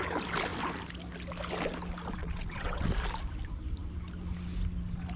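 Water splashing and lapping against an inflatable kayak, with wind buffeting the microphone and a steady low hum; the loudest splash comes about halfway through.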